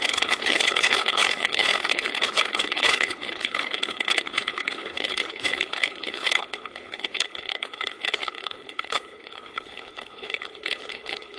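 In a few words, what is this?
motorboat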